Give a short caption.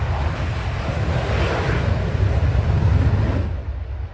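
Saab JAS 39 Gripen fighter's jet engine at takeoff power during the takeoff roll and lift-off.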